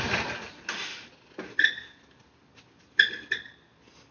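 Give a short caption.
2006 Yamaha Stratoliner's V-twin engine running at low speed as the bike pulls in.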